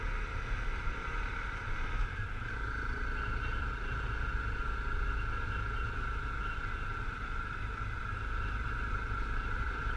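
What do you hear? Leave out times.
Honda CRF250L's single-cylinder four-stroke engine running steadily while riding a gravel road, with wind rumble on the microphone.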